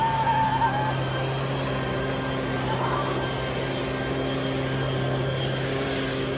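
A steady engine-like drone that holds one pitch throughout.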